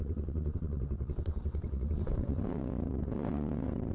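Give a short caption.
Honda XR650R's 649 cc single-cylinder four-stroke engine running at low revs with a steady thumping pulse.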